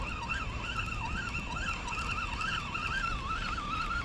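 A spinning reel being cranked to haul in a crab snare against light resistance, its gears giving a whine that wavers up and down in pitch with each turn of the handle, over a low steady rumble.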